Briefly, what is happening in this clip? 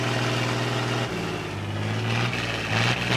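Engines of off-road trial trucks working under load. First a red IFA 4x4's engine with its revs rising and falling.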